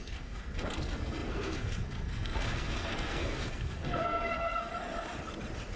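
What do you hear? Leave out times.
Mountain bike descending a dirt trail, heard from a body-mounted action camera: steady wind rush over the microphone and tyre and bike rattle over bumps. A whining tone comes and goes several times.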